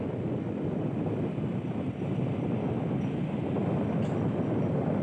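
Steady, loud rumble of a motorbike ride: the engine running under wind buffeting the microphone.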